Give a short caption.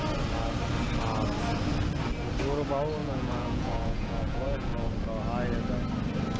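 A man's voice speaking over steady street traffic rumble.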